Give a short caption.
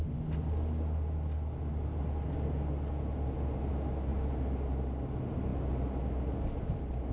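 Cabin noise of a de Havilland Canada Dash 8-100's turboprop engines and propellers, a loud steady low drone on short final.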